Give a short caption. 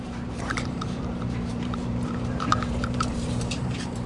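Steady low hum of a party fishing boat's engine running, with a few scattered light clicks and knocks of tackle handling.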